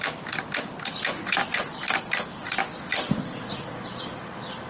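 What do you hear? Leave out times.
Rapid sharp clicks and clacks from a toddler handling a mini pocket bike.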